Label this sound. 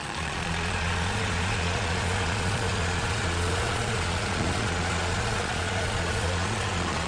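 telehandler engine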